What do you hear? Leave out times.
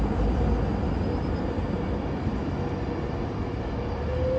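Avanti West Coast Class 390 Pendolino electric trains.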